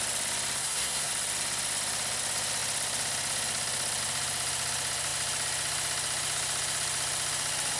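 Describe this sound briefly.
Lombardini LDA 97 single-cylinder air-cooled diesel on a Pasquali 945 two-wheel tractor, cold-started in winter.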